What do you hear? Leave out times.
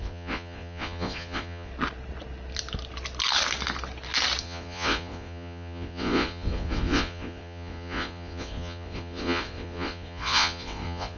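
Tortilla chips dipped in nacho cheese and guacamole being bitten and chewed.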